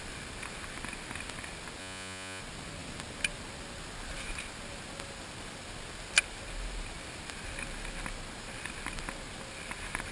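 Low wind rumble on the microphone and water slapping against a kayak hull, with a few sharp clicks, the loudest about six seconds in.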